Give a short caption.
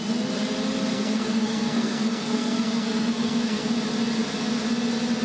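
Motocross bike engines racing past, revving up and down with the gear changes. After two brief breaks, a row of 65 cc two-stroke minicross bikes holds at steady high revs on the starting gate.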